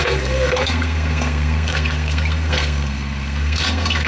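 Mini excavator's engine running steadily, with a series of sharp metallic clinks and knocks from the bucket and arm linkage as the machine works.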